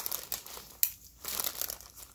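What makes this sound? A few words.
gauze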